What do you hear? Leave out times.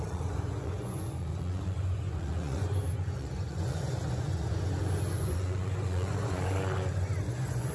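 Several demolition-derby cars' engines running together in a dense low rumble, their revs rising and falling.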